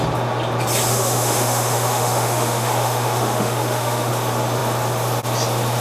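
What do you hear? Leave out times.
Shower running.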